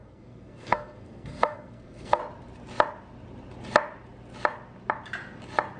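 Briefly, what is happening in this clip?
Chef's knife slicing shallots on a wooden cutting board.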